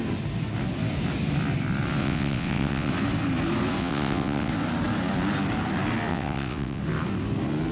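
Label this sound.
motorcycles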